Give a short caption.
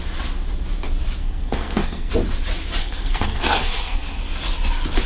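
Large sheets of printmaking paper rustling and sliding as they are handled and set against a cardboard board, with a few soft knocks.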